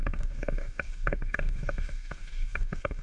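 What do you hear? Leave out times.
Downhill mountain bike descending a rough trail: wind buffeting the microphone as a heavy low rumble, under tyre noise and constant rattling clicks from the bike over the ground.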